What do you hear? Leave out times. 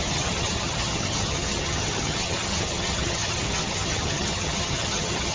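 Compressed air blasting steadily from nozzles onto a diesel particulate filter, blowing ash and soot out of it, as a loud continuous hiss over a low machine hum.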